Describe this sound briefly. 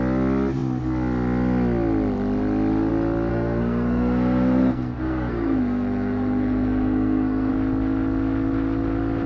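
Honda Monkey's single-cylinder four-stroke engine running at a steady cruise through a Yoshimura exhaust with its spark arrestor fitted.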